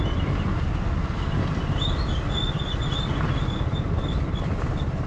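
Motorcycle being ridden, its engine and the ride making a steady, loud low rumble, with a thin high tone coming and going from about two seconds in.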